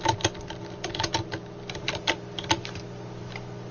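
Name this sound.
computer keyboard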